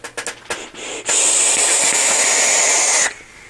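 Long draw on a box-mod vape with the atomizer coil firing: a steady airy hiss and sizzle lasting about two seconds, with a couple of faint pops, that cuts off suddenly. A few small clicks come before it.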